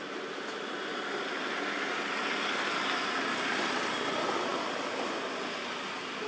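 A vehicle passing: a rushing noise that builds to its loudest about halfway through and then fades.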